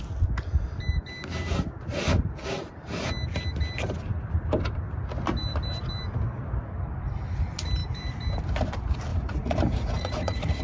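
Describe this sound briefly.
Fiat 500 door glass and its plastic guide clip being worked into the door's rubber window track: repeated sharp clicks and knocks, irregularly spaced, over a steady low hum.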